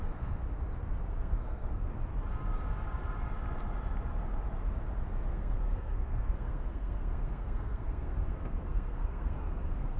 kyu shiba-rikyu gardens, tokyo - small bridge